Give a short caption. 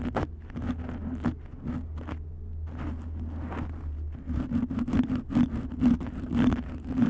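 Close-miked scraping and crackling of a thin pointed tool drawn through a mannequin head's hair, in many short strokes.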